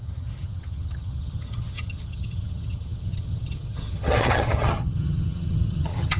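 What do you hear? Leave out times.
Ratchet and 17 mm socket clicking and clinking on the oil drain plug under a car.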